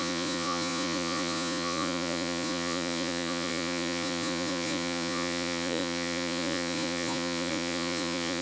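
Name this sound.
pressure washer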